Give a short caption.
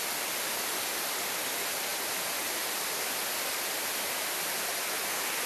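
Mountain stream rushing over rock slabs in small cascades.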